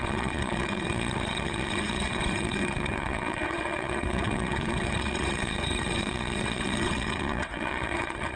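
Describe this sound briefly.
Kubota tractor's diesel engine running steadily while driving a rotary cutter (bush hog) that is mowing pasture grass.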